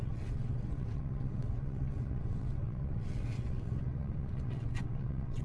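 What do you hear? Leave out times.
Steady low hum of a car heard from inside the cabin, its engine or climate fan running while it sits still. Small scattered clicks and brief rustles of fried fish being handled and bitten run over it.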